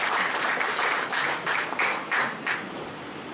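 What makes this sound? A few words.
applause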